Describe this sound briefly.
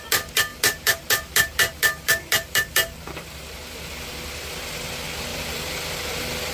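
Hammer striking metal with a ringing clang.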